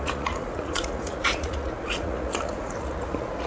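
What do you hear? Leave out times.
Close-up chewing and lip-smacking of braised pork hock (paksiw na pata), eaten by hand, with irregular sharp mouth clicks and smacks throughout.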